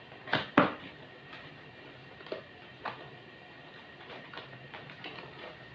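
Cardboard box being handled on a wooden board: two sharp knocks close together about half a second in, then a few lighter taps and faint scrapes.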